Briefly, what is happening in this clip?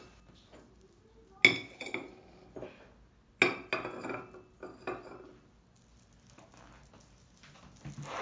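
Royal Albert bone china plate, saucer and teacup being set down on a wooden table and stacked, giving several sharp clinks with a short ring after each.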